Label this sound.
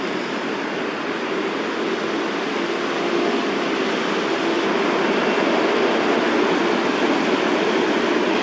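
traffic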